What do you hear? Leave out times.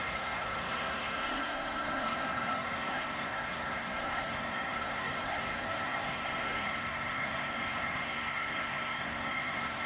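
Craft heat gun running steadily, a rush of blown air with a couple of steady high whistling tones, as it heats embossing powder to melt it.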